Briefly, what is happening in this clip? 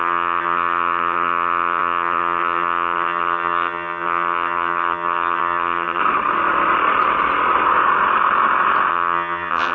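Motorcycle camera's recorded ride audio played back through laptop speakers: a steady, harsh rush of wind noise on the camera's microphone, with a faint Honda CRF250L single-cylinder engine note rising and falling underneath. It starts abruptly as playback begins.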